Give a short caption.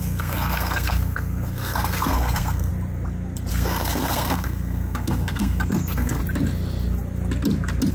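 Water sloshing and trickling in a shallow plastic kiddie pool as a wet Morkie puppy wades and moves about in it, with a few brief puppy whimpers.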